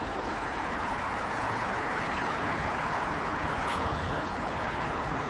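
Steady hum of distant road traffic, an even background noise with a low rumble underneath.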